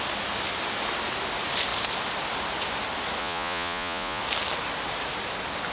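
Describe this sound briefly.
Two tabby cats in a territorial standoff.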